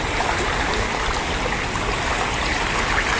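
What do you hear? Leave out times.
River water flowing steadily.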